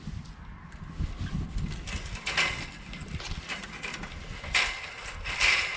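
Grapevine canes being handled and rustled during winter pruning, with three louder scraping, snapping bursts, one a little before halfway and two near the end, over a low rumble.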